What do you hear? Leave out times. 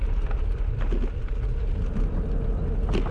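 Bicycle riding over a gravel track: a steady low wind rumble on the microphone, with irregular clicks and rattles from the tyres and bike on the loose surface.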